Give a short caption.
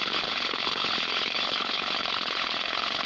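Percussion rock drill on a drill rig boring into rock, hammering rapidly and steadily.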